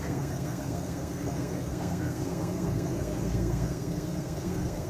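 Elevator machinery running with a steady low hum and rumble, and a heavier low rumble about halfway through.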